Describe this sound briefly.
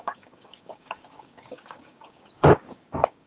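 Fixer sloshing inside a Paterson plastic developing tank as it is inverted and turned during agitation, heard as soft, irregular splashy clicks.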